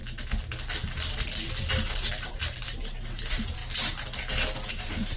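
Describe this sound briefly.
Trading card pack wrappers being torn open and crinkled as packs from a box of football cards are opened.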